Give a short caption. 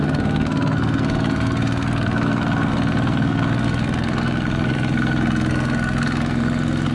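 The single-cylinder diesel engine of a two-wheel walking tractor runs hard under load as it drags a loaded trailer through deep paddy mud. Its note sags and picks up again a few times.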